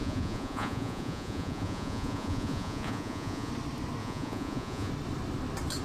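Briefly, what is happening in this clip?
Restaurant kitchen ambience: a steady mechanical hum like an exhaust fan, with scattered sharp clinks of dishes and utensils.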